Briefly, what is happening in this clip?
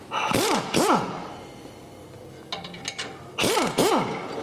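Pneumatic impact wrench undoing an exhaust mounting nut.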